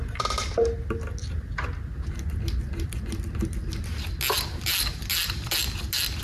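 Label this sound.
ratchet wrench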